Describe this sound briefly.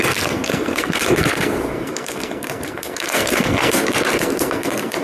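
A clear plastic poly bag crinkling and crackling as hands handle it and slide a tablet folio case out. The crackles come in busy waves.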